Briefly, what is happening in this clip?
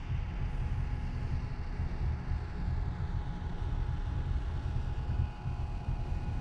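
Vickers VC10's four Rolls-Royce Conway jet engines running at taxi power: a deep, steady rumble with a faint whine.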